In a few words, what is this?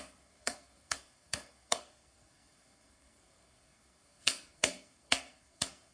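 cat toy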